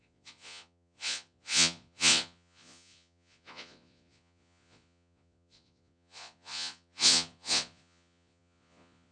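Cordless drill run in short bursts of under half a second each: a quick series of about five, then a single one, then about four more.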